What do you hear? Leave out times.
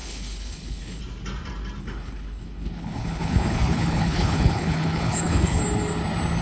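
Front loader garbage truck running close by, with a steady low hum from its engine and hydraulics and a few sharp knocks.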